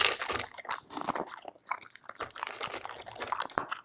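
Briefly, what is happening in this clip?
A Samoyed eating dry kibble from a plastic slow-feeder bowl, picked up close: a steady run of crunching and chewing that comes in bursts with brief pauses.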